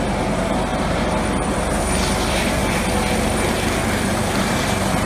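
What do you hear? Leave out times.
Coast Guard MH-65 Dolphin helicopter running on the ramp, its turbines and rotor making a loud, steady noise with a faint high whine held through it.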